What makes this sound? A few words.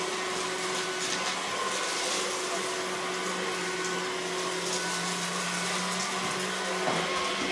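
vacuum cleaner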